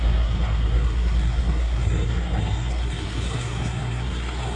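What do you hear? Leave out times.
Low rumble of a motor vehicle passing on the road, fading slowly away.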